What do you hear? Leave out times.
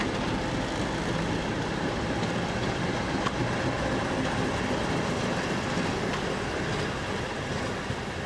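A pair of Class 73 electro-diesel locomotives working on their diesel engines, passing close and pulling away, with their wheels clattering over the points.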